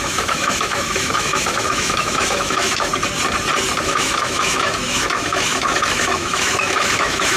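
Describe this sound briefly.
Yellow squash being cut into noodles on a countertop spiralizer.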